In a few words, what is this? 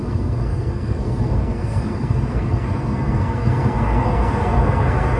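train horn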